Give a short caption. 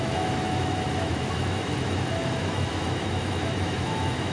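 Steady factory machinery noise.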